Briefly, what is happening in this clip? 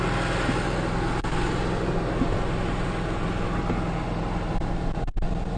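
Onan gas RV generator running steadily at an even speed, a constant engine hum.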